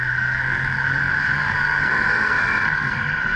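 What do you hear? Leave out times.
Modified race car's V8 engine running hard at racing speed, heard from a camera mounted on the hood beside the air cleaner.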